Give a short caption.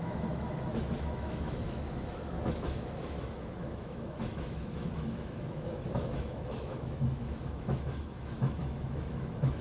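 A moving passenger train's running noise heard from inside a sleeper carriage: a steady low rumble with scattered clacks of the wheels over the rails.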